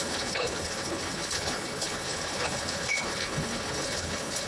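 A few short, sharp clinks and knocks over steady background noise, the loudest about half a second in and two more about two and three seconds in.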